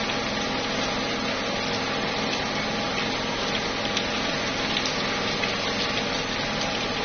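Slow, light rain falling steadily on tree leaves, an even patter with scattered single drops ticking out above it.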